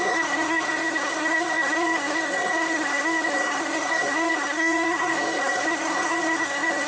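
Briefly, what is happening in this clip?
Laser cutter's fume filter unit running, a loud, steady blower noise with several constant whining tones.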